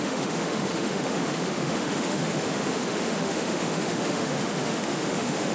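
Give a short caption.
Light single-engine propeller airplane in flight: a steady, even rush of airflow and engine and propeller noise, heard by a camera mounted on the outside of the aircraft.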